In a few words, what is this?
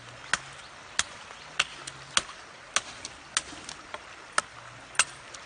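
stake hammering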